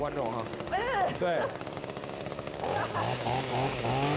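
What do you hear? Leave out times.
Chainsaw running steadily, with voices talking over it.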